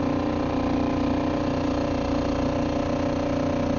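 Small outboard motor on a Hobie Adventure Island kayak, running steadily at constant speed and pitch.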